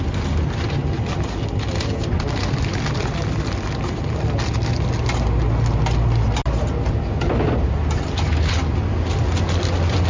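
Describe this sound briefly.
Tongs clicking and scraping as shredded doner meat is laid on flatbreads, and paper wrappers crinkling as the wraps are rolled, over a steady low rumble.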